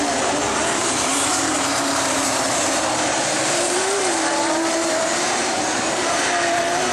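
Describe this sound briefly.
Speedway saloon race cars running on a dirt oval: a constant wash of engine noise, with engine pitches rising and falling as the cars accelerate and ease off through the turns.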